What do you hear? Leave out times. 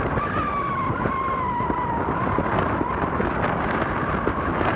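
Strong wind buffeting the microphone in a constant hiss and rumble.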